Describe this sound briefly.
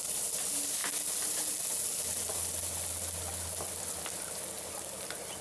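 Chopped red onion sizzling faintly in oil in a frying pan, the sizzle slowly fading.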